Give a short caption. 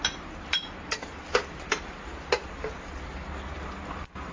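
Chopped garlic frying in hot cooking oil in a wok: a steady sizzle with irregular pops and crackles of spitting oil.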